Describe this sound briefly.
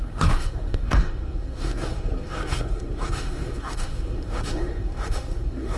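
Fillet knife scoring a raw trout fillet on a cutting board: a steady run of short cuts.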